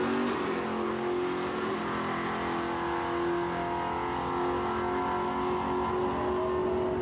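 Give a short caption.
Drag-racing cars, a Chevrolet Camaro and a Ford Mustang, revving at the starting line in short climbing and falling stretches.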